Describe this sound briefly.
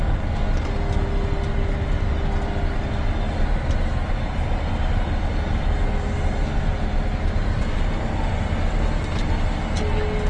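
John Deere 9R 490 articulated tractor's engine running steadily, heard from inside the cab while it pulls a Väderstad TopDown 600 cultivator. A steady low drone, with a faint whine that comes and goes.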